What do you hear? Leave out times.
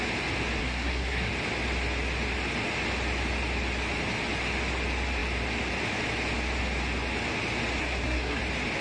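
Steady rushing noise of a ship under way, its engine and churning wake blending into one roar.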